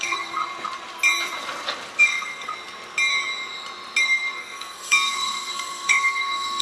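Metrolink bi-level commuter train rolling into the station, cab car leading, with a bell ringing about once a second over the rumble of the approach.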